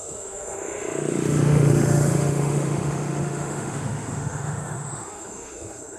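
A motor vehicle passing by: its engine and road noise build from about half a second in, peak, and fade away by near the end.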